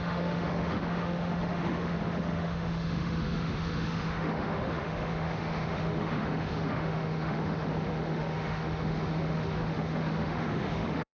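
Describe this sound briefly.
BMW S1000RR sport bike running at steady highway speed, its engine drone easing slightly lower in pitch, under heavy wind rush on the onboard GoPro microphone.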